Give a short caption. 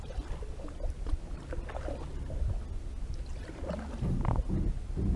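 Kayak paddle strokes in lake water, with soft splashes and drips over a low steady rumble.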